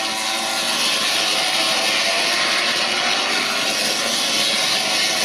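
A pack of MotoGP race bikes running at high revs, their four-cylinder engines screaming together in a loud, steady wail.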